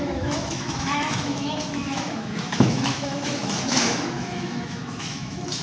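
Young children talking indistinctly in a classroom, with a sharp click about two and a half seconds in and another knock about a second later.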